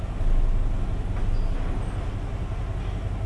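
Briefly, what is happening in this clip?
A vehicle engine idling with a steady low rumble.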